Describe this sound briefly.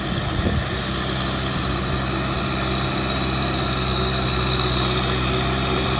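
Kubota M6040SU tractor's diesel engine running under load as it pulls a rotary tiller through flooded paddy mud.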